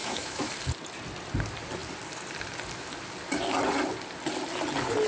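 Sliced onions sizzling in hot oil in a metal wok as they are stirred, a steady crackling hiss. About three and a half seconds in, the sizzle flares louder for about a second.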